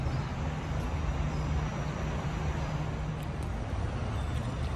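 Steady low rumble of street traffic, with a vehicle engine humming nearby.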